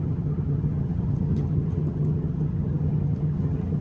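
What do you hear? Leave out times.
Steady low rumble of cabin noise inside an Airbus A350 airliner, even and unbroken.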